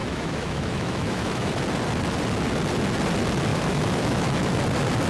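Relativity Space Terran 1 rocket's first stage, nine Aeon 1 engines, firing at liftoff: a steady, deep noise that grows slightly louder as the rocket climbs off the pad.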